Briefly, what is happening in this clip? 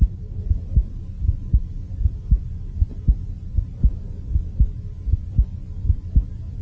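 A person's heartbeat picked up by a studio microphone about half a foot from the chest: a steady, regular run of low thumps.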